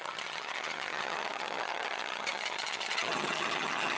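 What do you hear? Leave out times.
Nitro-burning Funny Car engines, supercharged V8s, running at full throttle during burnouts.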